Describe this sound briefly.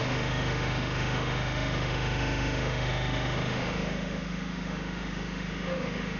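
An engine running steadily at a constant pitch, its sound changing a few times along the way.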